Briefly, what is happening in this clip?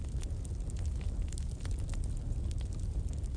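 Steady low rumble with scattered sharp clicks and crackles, and no voices.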